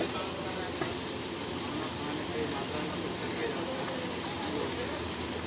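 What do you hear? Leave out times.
Chole (chickpeas with onions and tomatoes) sizzling on a large hot tawa, a steady hiss under background voices.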